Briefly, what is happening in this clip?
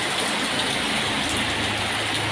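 Steady rain falling on a garden, a continuous even hiss.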